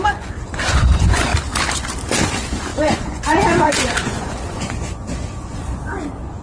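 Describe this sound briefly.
Voices calling out and exclaiming.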